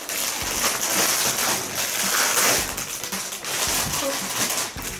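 Plastic toy packaging crinkling and rustling as it is torn open by hand.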